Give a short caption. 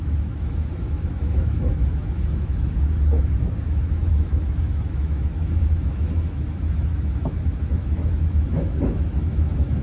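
Steady low rumble of a moving passenger train heard from inside the coach: a new-generation stainless steel economy carriage running on the rails.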